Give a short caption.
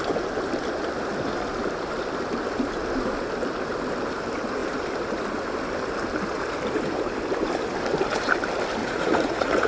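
Shallow, fast stream running over stones and through small riffles, a steady rush of water.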